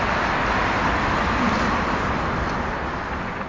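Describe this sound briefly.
Road and engine noise heard from inside a moving vehicle.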